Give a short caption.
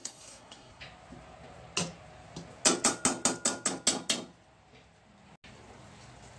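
Spatula stirring sardines in sauce in a steel wok, scraping and clinking against the pan. There are a few separate knocks early.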